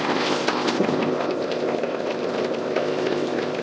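A pot of spicy octopus soup at the boil, bubbling steadily with many small scattered pops.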